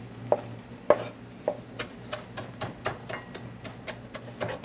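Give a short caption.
Chef's knife chopping parsley on a plastic cutting board: scattered knife strikes.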